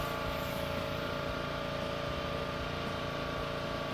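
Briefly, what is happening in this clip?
Gas-engine pressure washer running steadily.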